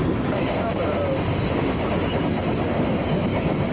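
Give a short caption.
Freight cars rolling past on curved track: a steady rumble of steel wheels on rail with occasional clicks.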